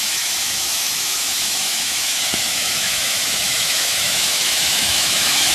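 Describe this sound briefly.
Water rushing over rock ledges in a small waterfall.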